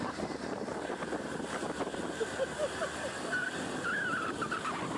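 Small motorboat under way: the steady rush of its engine, the water and the wind.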